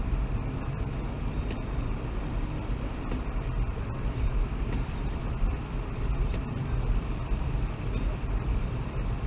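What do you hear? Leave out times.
Steady in-cabin running noise of a Toyota Aygo driving on a wet road: engine and tyre noise, heaviest in the low end, without let-up.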